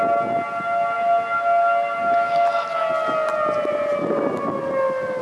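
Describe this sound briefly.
Federal Signal 2T22 dual-tone outdoor warning siren sounding the attack signal.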